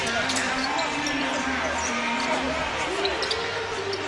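Live game sound from a basketball arena: a ball being dribbled on the hardwood court, with a steady murmur of voices from the crowd and players.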